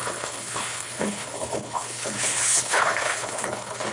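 Clothing rustling close to the microphone, with scattered light clicks and knocks. The loudest burst of rustling comes about three seconds in.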